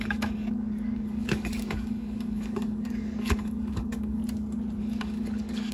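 Scattered light clicks and crinkles of a disposable aluminium foil roasting pan and a raw chicken being handled, with three sharper taps near the start, about a second in and about three seconds in. A steady low hum runs underneath.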